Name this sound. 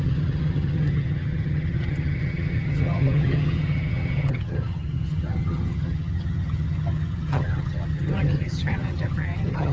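jeep engine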